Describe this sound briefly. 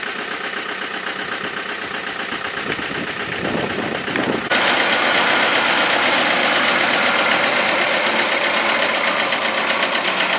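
Diesel engine of a DAF heavy-haulage truck idling steadily.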